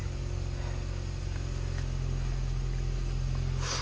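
2006 Scion xB's 1.5-litre four-cylinder engine idling steadily, a low even hum. A brief sharp noise about three and a half seconds in.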